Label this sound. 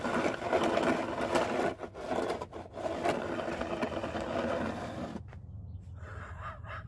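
snow shovel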